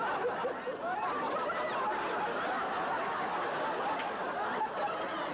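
Studio audience laughing, many voices overlapping in a sustained laugh.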